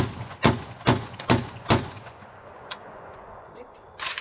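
Izhmash Saiga-12 gas-operated semi-automatic 12-gauge shotgun firing five rapid shots of 00 buckshot, about two a second. The action cycles every round without a stoppage. A faint click follows about a second later, and a short sharp noise comes near the end.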